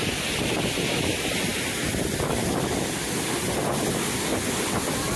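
Steady rush of a waterfall close by, mixed with wind buffeting the microphone.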